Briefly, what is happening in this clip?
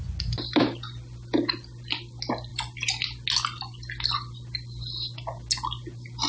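Close-up chewing and smacking of thawed strawberries, blueberries and blackberries in juice, in irregular bursts, with clicks of a plastic fork against the plastic tub.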